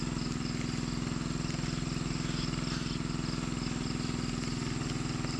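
A small engine running at a steady speed with an even, rapid beat, not revving.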